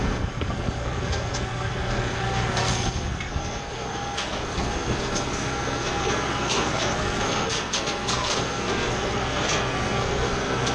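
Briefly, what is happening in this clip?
Kubota tractor's engine running steadily while towing a wheel hay rake.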